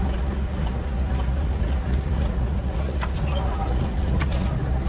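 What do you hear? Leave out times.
A fishing boat's engine running steadily with a heavy low rumble, with a few sharp clicks or knocks over it.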